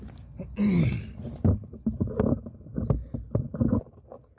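Footsteps crunching and scuffing over rubble and litter, with irregular knocks from clambering, and a short wordless vocal sound about a second in. The crunching stops about four seconds in.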